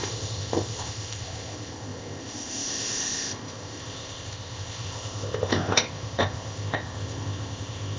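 Vegetables sizzling in a frying pan as they are stirred with a metal utensil, the hiss swelling briefly about three seconds in. A few sharp clinks of the utensil against the pan come around six seconds in, over a steady low hum.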